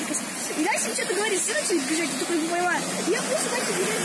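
Voices talking in indistinct conversation over a steady hiss of passing street traffic.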